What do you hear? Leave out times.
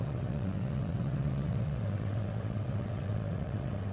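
2011 Komatsu PC350LC-8 excavator's turbocharged six-cylinder diesel engine running at a steady speed.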